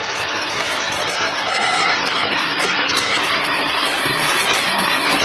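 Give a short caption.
Rushing brook water, a steady hiss that slowly grows louder.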